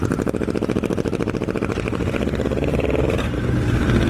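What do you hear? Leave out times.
Honda CB1100SF X-Eleven's inline-four engine accelerating a motorcycle away from a standstill.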